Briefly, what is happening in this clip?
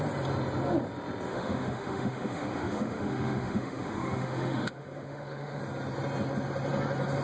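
Motorboat engine idling just after starting.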